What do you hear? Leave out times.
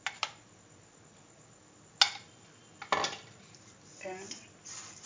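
A few sharp clinks of a spoon against stainless steel bowls and soft scattered handling noises, with quiet room tone between them.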